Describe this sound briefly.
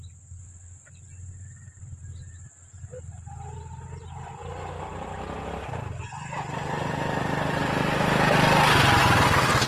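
A motor vehicle's engine passing by.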